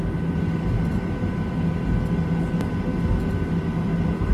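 Boeing 737-800's CFM56-7B engines running at idle, heard inside the cabin: a steady rumble with a few steady whining tones over it. There is a faint click about two and a half seconds in.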